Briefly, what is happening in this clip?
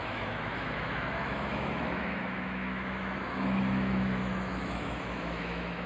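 A line of cars driving past one after another, engines running and tyres rolling on asphalt.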